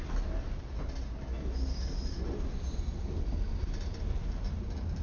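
A 1923 Brill trolley car running on its rails, heard from inside the car: a steady low rumble, with a brief high wheel squeal about one and a half seconds in and a run of clicks from the wheels later on.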